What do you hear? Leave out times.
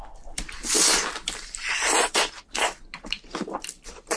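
Close-miked biting into a hamburger and chewing it.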